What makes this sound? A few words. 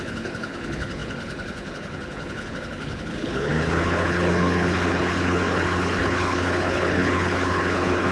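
garbage truck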